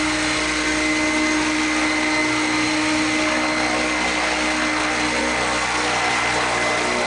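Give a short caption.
Radio-controlled model helicopter spooling up after a repair.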